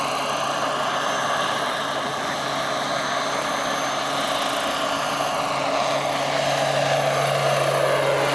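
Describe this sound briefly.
Large turbine-powered RC scale helicopter (1:5 Bell AH-1W Super Cobra with a Jakadofsky PRO X model gas turbine) in flight: steady high turbine whine over the rotor noise, with tones sweeping up and down as it moves about low over the field.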